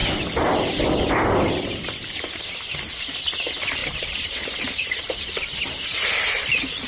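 A brood of 23-day-old local chicks cheeping and peeping all together while pecking at feed. Two louder rustling swishes come about a second and a second in.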